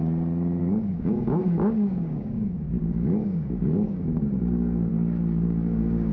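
Benelli 600i's inline-four engine at low speed, blipped up and down a few times in the first half, then settling to a steady idle.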